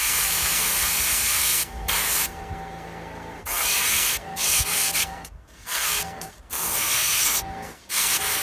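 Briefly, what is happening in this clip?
Airbrush spraying paint through a hand-held paper stencil: a loud hiss of air and paint in repeated bursts that start and stop sharply.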